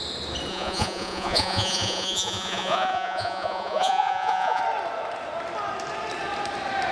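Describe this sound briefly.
A basketball being dribbled on a hardwood gym floor, with repeated sharp bounces ringing through a large hall, and players' voices calling out over the play.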